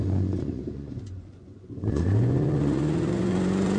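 Car engine running at a steady note, dropping off about one and a half seconds in, then accelerating from about two seconds in with its pitch climbing steadily.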